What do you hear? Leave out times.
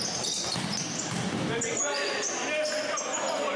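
Futsal ball being kicked and bouncing on a wooden indoor court, in a steady run of sharp knocks, with players' and spectators' shouts echoing around a large sports hall.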